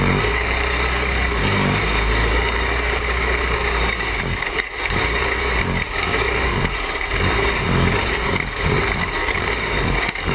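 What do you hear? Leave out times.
Small engine of a caged dirt-track racing kart running hard on practice laps, its note rising and falling again and again as the throttle is opened and eased through the turns.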